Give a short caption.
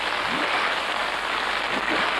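Steady crackling rush of moving water from the flooded, sunken car.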